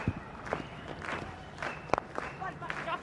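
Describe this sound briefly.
Cricket stadium crowd: a murmur of many voices and scattered clapping, with two short steady whistle tones.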